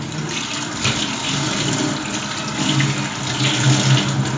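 Water running steadily from a kitchen tap, with a low hum underneath that grows stronger in the second half.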